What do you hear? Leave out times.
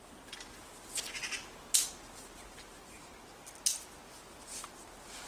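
Dry twigs being snapped by hand and fed into a small stainless steel wood-burning stove: a scattered series of sharp cracks and light clatters.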